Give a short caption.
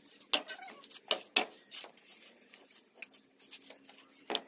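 Sharp clinks and knocks of red clay bricks being set and tapped into place on mortar.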